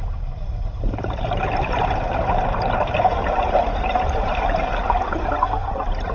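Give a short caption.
Scuba diver breathing through an open-circuit regulator underwater.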